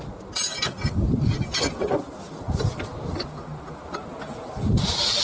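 Light clicks and knocks of sheet-steel parts being handled and fitted against a steel plate. Near the end an electric drill starts boring into steel, a steady hiss.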